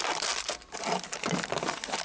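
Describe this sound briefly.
Plastic packaging rustling and crinkling in irregular bursts, with a few knocks of a plastic carry case, as a handheld CNC router is unpacked from its case and bag.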